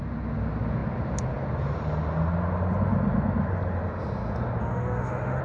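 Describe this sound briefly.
Steady low rumble of motor traffic.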